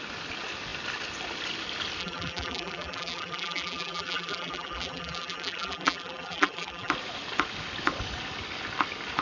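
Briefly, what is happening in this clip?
China rockfish shallow-frying in a pan, a steady sizzle, with a knife chopping a bell pepper on a cutting board.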